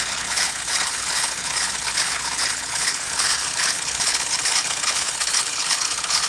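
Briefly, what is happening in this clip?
Model steam roller's small live-steam engine running steadily and driving a model drill press through a coiled-spring belt: a fast, even metallic clatter with a hiss over it.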